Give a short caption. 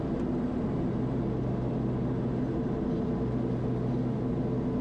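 Steady cockpit drone of a Beechcraft King Air's twin turboprop engines and propellers, a low hum with a few held tones over engine and airflow noise, at approach power through final approach and touchdown.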